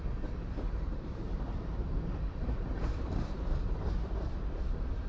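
Covered hopper cars of a freight grain train rolling past: a steady rumble of steel wheels on rail, with a run of clicks from the wheels a little past halfway through.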